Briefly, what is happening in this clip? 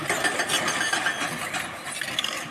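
SANY SY225 crawler excavator's diesel engine running steadily as the machine works its bucket in broken stone, with a dense run of clicks and knocks from rock against steel.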